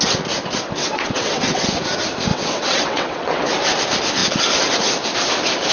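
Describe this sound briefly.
Gloved hands rubbing over vinyl sheet flooring in a fast, uneven run of scuffing strokes.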